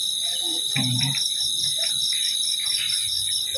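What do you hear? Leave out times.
Night chorus of crickets and other insects, a steady pulsing trill in several high pitches at once, broken by a few faint clicks.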